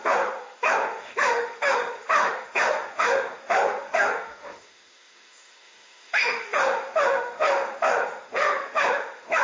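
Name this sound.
dog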